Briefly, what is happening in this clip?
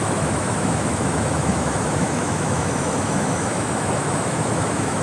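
Hozu River flowing: a steady, even rush of water.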